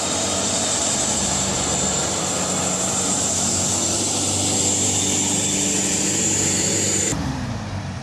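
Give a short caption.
Diesel truck engines labouring up a steep grade at a steady low pitch, with passing car traffic and a steady high hiss.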